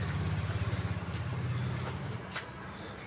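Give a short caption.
A calf suckling at a goat's udder.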